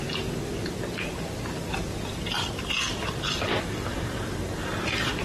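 A person chewing popcorn: faint, irregular crunches, loudest about two and a half seconds in.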